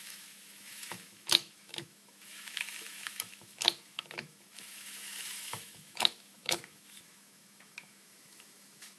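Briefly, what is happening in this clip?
A homebuilt juicer and apple grinder being worked.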